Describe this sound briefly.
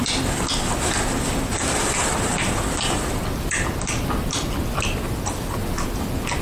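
A person chewing seafood with the mouth closed, close to the microphone.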